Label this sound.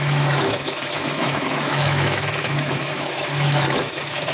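stick blender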